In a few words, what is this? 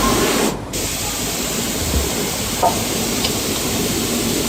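spray gun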